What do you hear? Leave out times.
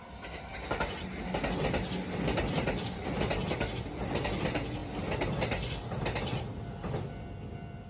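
A train passing close by, its wheels clattering over the rail joints.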